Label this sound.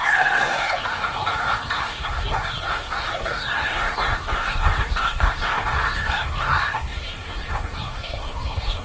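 chicken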